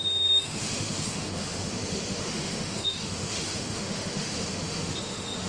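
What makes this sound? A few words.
motorcycle alarm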